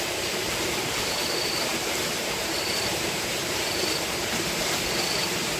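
Insect chirping: short high chirps about once a second over a steady background hiss.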